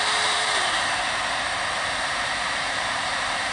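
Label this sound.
hot air brush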